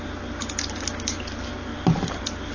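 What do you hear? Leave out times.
Scattered faint clicks over a low steady hum.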